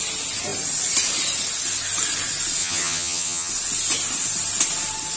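Diced potatoes and tomatoes sizzling in hot oil in a wok, with a metal spatula scraping and clicking against the pan a few times.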